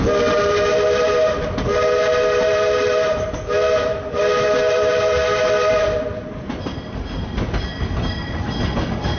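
Steam whistle of a 1936 Henschel coal-fired narrow-gauge steam locomotive sounding a chord of several notes in two long blasts, a short one and a long one, the pattern of a grade-crossing warning. Once the whistle stops, about five and a half seconds in, the open car is heard rattling along, with wheels clicking over the rail joints.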